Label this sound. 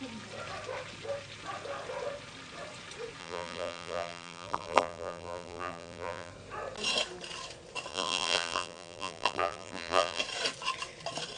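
spoon stirring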